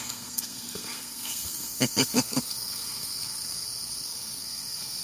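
Steady high-pitched insect drone, broken about two seconds in by four short, loud sounds in quick succession.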